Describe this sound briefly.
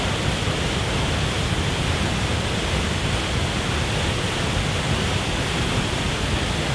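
Tall waterfall plunging into a rocky pool: a steady, unbroken rush of falling water with a deep low rumble underneath.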